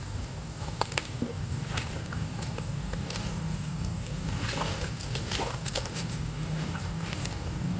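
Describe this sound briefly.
Pool water sloshing and splashing as a young macaque swims, with scattered short splashes, over a steady low hum.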